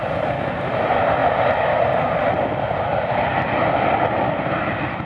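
Boeing 737-800's CFM56-7B jet engines at high thrust on the runway, a steady rushing jet noise, typical of the take-off roll.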